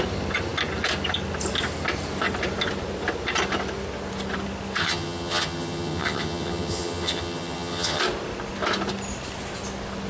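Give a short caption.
Scattered metallic clicks and clinks of a chrome exhaust pipe, nuts and hand tools knocking together as the pipe is fitted to a motorcycle's exhaust port studs.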